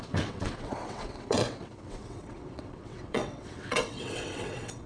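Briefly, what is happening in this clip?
Kitchen knife and utensils knocking on a wooden cutting board.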